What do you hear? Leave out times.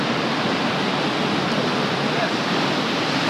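Steady rushing wash of ocean surf, an even hiss without breaks.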